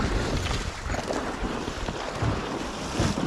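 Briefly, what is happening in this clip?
Wind buffeting the microphone together with water splashing as a hooked musky thrashes at the surface beside the boat.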